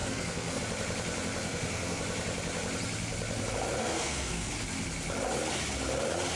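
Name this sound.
car engine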